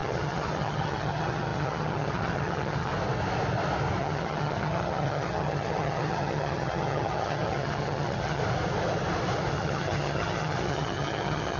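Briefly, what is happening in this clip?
Ocean surf: a steady rushing of waves breaking on the shore.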